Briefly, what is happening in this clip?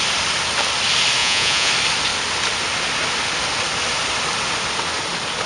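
Water from a row of display fountain jets spraying and splashing down onto a lake: a steady hiss that swells and eases a few times as the jet pattern changes.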